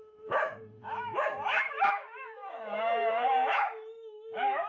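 A dog yapping in short barks, then a long wavering howl about three seconds in, with a person's voice joining in.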